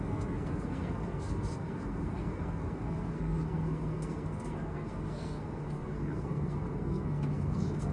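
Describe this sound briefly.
Boeing 737 passenger-cabin noise while taxiing: the engines run at idle with a steady low hum and airflow hiss.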